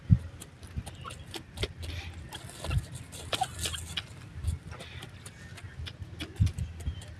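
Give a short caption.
Grey francolin pecking and digging in dry, crumbly soil: irregular taps and scratchy rustles, with a few low thumps.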